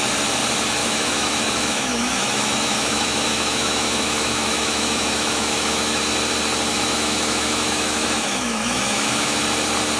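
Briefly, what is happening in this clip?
Countertop blender running at high speed, puréeing tomatoes for a salsa. The motor starts suddenly, its whine dipping briefly in pitch now and then.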